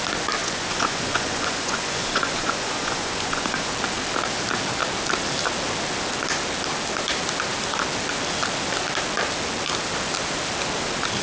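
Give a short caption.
A dog biting at its own front-paw toenails: irregular sharp clicks of teeth on claws, singly and in quick clusters.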